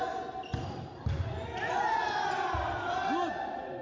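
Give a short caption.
Volleyball rally in a gym.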